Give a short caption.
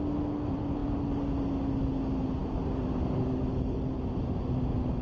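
Motorcycle engine running under way, its pitch rising and falling with the throttle through the curves, over steady wind and road noise.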